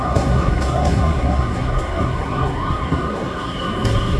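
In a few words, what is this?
siren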